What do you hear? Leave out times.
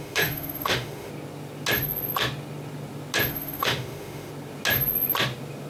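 A linear actuator on a test rig pressing and releasing the trigger of a Storch HotKnife 250 hot knife over and over.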